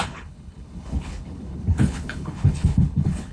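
Handling noise from pinning fabric: light rustling of cloth and small clicks of dressmaking pins being picked from a pin dish, with a few sharper knocks about one and a half to two and a half seconds in.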